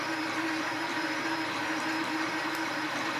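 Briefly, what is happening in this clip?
Ord Bot 3D printer running as it prints the first layer of a part: a steady mechanical whir from the stepper motors driving the print head, with no breaks.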